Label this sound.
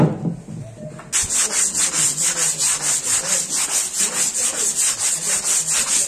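sanding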